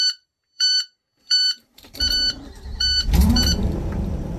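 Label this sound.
bus engine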